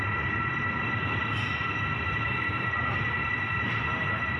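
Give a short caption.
Passenger train rolling slowly through the station, heard from on board.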